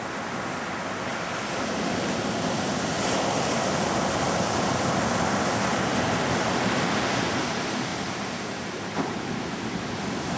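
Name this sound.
ocean waves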